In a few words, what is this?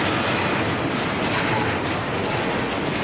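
freight train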